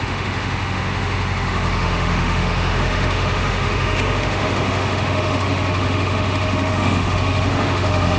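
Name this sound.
tractor engine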